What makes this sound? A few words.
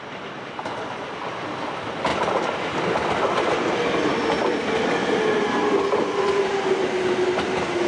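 electric train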